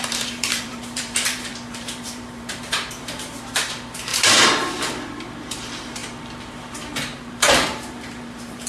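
A kitchen oven door opened and shut as a baking pan of cookie dough goes in: a few small clicks, then two loud metal knocks about three seconds apart, over a steady low hum.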